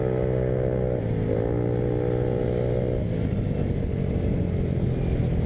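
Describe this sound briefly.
Motorcycle engine running under way.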